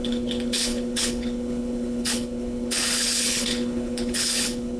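Aerosol spray can of red paint sprayed in separate bursts of hiss: a few short puffs early on, a longer spray of nearly a second just past the middle, then another short one. A steady low hum runs underneath.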